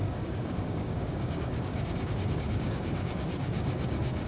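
Wax crayon rubbing on paper, faint, in quick regular back-and-forth strokes as it is pressed hard to outline and shade in an area.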